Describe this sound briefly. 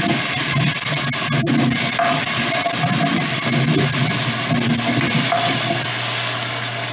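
Beef stock sizzling in a hot enamelled cast-iron pot while a wooden spoon stirs and scrapes the browned bits off the bottom to loosen them for the gravy. A steady hiss throughout.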